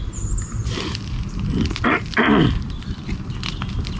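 An animal calling twice: two short calls in quick succession about two seconds in, each falling in pitch.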